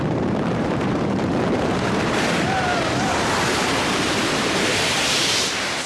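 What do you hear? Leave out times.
Wind noise rushing over the camera microphone during a skydiver's freefall: a loud, steady roar of air.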